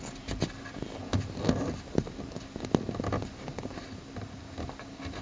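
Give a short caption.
Hand-handling noise of a wine cork on a thin metal rod: scattered small clicks, taps and short scrapes as the cork is turned and rubbed in the fingers.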